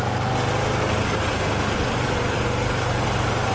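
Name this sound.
motorcycle engine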